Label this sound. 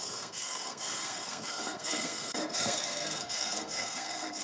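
woodworking tool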